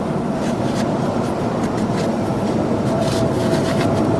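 Soft, irregular scratching and rubbing strokes of a small ratchet part being cleaned by hand.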